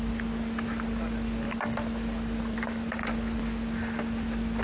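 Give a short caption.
A few sharp clinks and knocks from tools and hub parts being handled at a truck's rear wheel hub.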